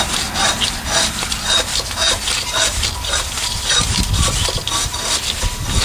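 A/C compressor clutch on a 1994 Buick Roadmaster being turned by hand with the engine off, giving a rhythmic rubbing squeak about three times a second. The owner takes this for the source of the car's squeaky noise.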